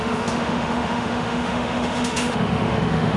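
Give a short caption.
Western Star 4900 log truck's diesel engine idling steadily.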